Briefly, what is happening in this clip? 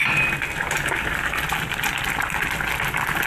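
A pot of water boiling, with a metal spoon clinking and scraping against a bowl and the pot as chunks of sweet potato are dropped in and stirred; several sharp clinks stand out above the steady bubbling.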